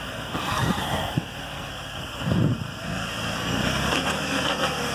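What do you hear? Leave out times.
The 3.8-litre V6 of a 2009 Jeep Wrangler JK revving up and easing off several times in gear while two diagonally opposite, unloaded tires spin free: the Eaton Trutrac differential gets no resistance to work against and sends no drive to the wheels with traction. A few sharp clicks break through.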